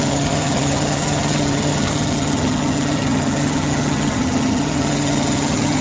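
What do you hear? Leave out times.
Yanmar ViO55 mini excavator's diesel engine running steadily, with a few light knocks.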